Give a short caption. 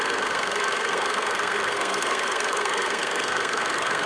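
Steady mechanical running noise: an even hiss with a constant high whine, unchanged throughout.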